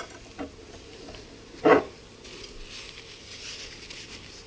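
Cloth rag rubbing along a steel linear guide rail as it is wiped clean of old grease, with faint light handling knocks and one short thud about two seconds in.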